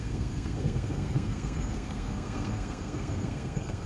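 A vehicle driving along a rough dirt road: a steady low rumble of engine and road noise.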